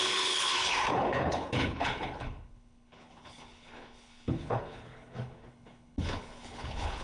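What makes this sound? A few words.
circular saw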